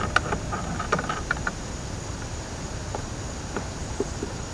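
Small metal clicks and ticks of an open-end wrench working a nut onto a cart wheel's axle bolt: a quick run of clicks in the first second and a half, then a few scattered ones.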